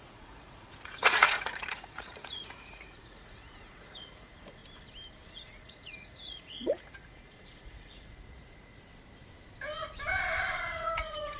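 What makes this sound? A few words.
rooster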